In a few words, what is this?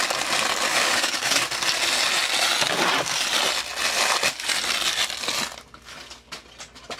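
plastic packaging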